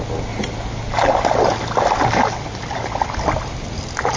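Water splashing in irregular bursts, about half a second in and again near the end, as a small hooked northern pike thrashes at the surface while it is reeled in to the kayak.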